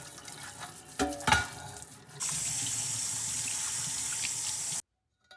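Kitchen tap water splashing onto a copper pan in a stainless steel sink while it is rubbed and rinsed, with two sharp knocks about a second in. From about halfway the water runs in a steady, loud rush, then cuts off suddenly near the end.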